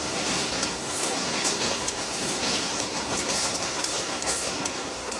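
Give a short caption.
Canadian Pacific freight train's tank cars and covered hoppers rolling past, wheels clicking over the rail joints.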